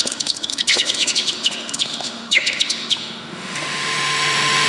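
Molten aluminium poured from a refractory test brick into a bucket of water: rapid sharp crackling and popping as the metal hits the water and quenches, giving way to a steady sizzling hiss from about three and a half seconds in.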